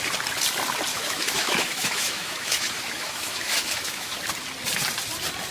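Footsteps crunching on dry leaves and loose stones, in irregular crunches, over the faint steady trickle of a shallow stream.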